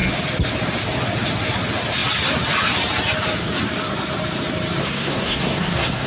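Pressure-washer water jet spraying a car body: a steady hiss with a faint, even hum underneath.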